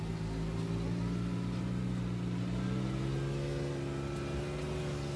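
Sherp ATV's diesel engine running steadily under load through the swamp, its pitch edging up a little partway through.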